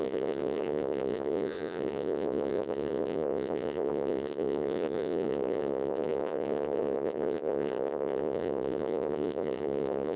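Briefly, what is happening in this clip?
Steady rushing wind and tyre noise on a bicycle-mounted camera's microphone while riding on a paved road, with a few faint clicks.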